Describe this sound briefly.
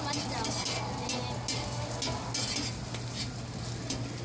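Pork slices sizzling on a flat steel griddle, with metal tongs clicking and scraping against the plate as the pieces are turned.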